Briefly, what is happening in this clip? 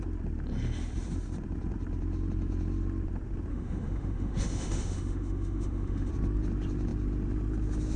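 Motorcycle engine running steadily under way, heard on board over a heavy low rumble of wind and road noise.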